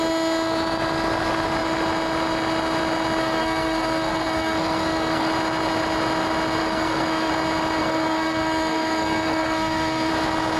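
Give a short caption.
Electric motor and pusher propeller of a Bixler v1 foam model plane, heard through its onboard camera.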